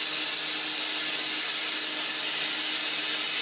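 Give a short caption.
Hypertherm Powermax 1000 plasma cutter's arc cutting through half-inch steel plate: a loud, steady hiss of the plasma jet, with a steady low hum beneath it.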